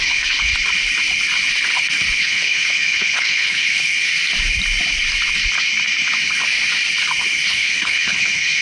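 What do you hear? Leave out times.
Night insect chorus.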